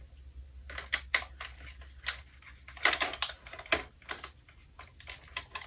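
Clear plastic blister tray of an action-figure package being handled while the tape holding it is cut: irregular sharp clicks and crackles of stiff plastic, bunched together about three seconds in, over a steady low hum.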